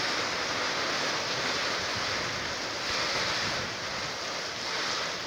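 Squall-line storm: a steady rush of gusting wind and rain, swelling and easing every second or so.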